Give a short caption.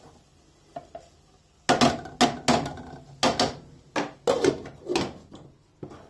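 Kitchen tongs scraping and clinking in a saucepan as noodles are stirred and tossed.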